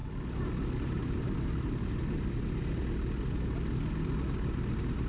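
Snowmobile engine starting up and settling into a steady idle.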